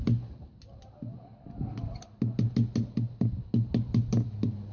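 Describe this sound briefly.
Locking pliers knocking and chipping at a crumbly casting mould to break out a freshly cast aluminium cylinder cover.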